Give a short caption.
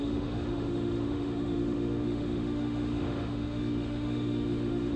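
A vehicle engine running steadily under load on a rough dirt track.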